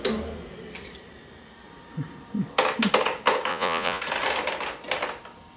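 A pet monkey's hands tapping and scrabbling on a glass patio door: a sharp click early, then a rapid run of taps and clicks lasting about two and a half seconds from near the middle.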